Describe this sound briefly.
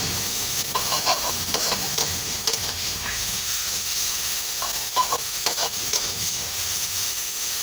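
Pad thai stir-frying in a steel wok: a steady sizzle, with a metal spatula scraping and clacking against the wok in quick, irregular strokes.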